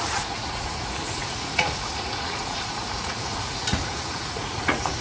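Thattai deep-frying in hot oil in a steel pot: a faint, steady sizzle. A few light clicks come as a metal slotted skimmer touches the pot while turning them.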